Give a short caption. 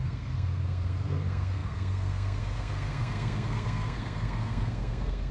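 Street traffic.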